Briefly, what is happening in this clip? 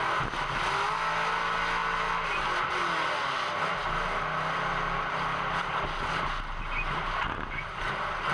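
Demolition derby car's engine running hard and revving, heard from inside the stripped cab, with scattered knocks and metal scrapes.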